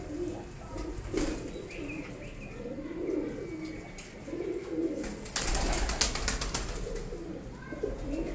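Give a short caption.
Domestic pigeons cooing over and over.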